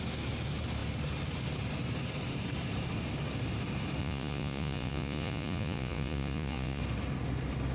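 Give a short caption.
Cabin noise of a light high-wing aircraft landing: the engine and propeller run steadily under a rush of wind.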